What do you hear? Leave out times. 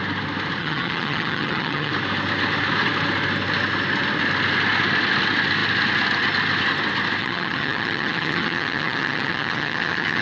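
Rice combine harvester running steadily as it cuts and threshes standing paddy, a continuous engine and machinery drone.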